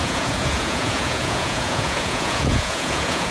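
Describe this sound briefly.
Downburst storm wind and heavy rain, a loud steady rush with wind buffeting the microphone and a few short thumps.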